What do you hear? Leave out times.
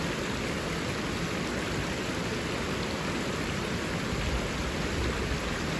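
River water rushing steadily over shallow rapids, an even, unbroken rush.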